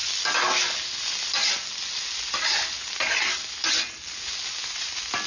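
Ground beef with onions and peppers sizzling on a Blackstone flat-top griddle while a metal spatula scrapes and chops through it. The scrapes and clacks of steel on the griddle plate come at irregular intervals, about once a second, over the steady sizzle.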